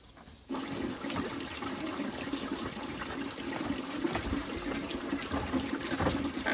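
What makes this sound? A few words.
water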